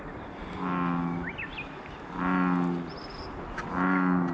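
American bullfrog calling: three deep, drawn-out croaks, each under a second long and about a second and a half apart.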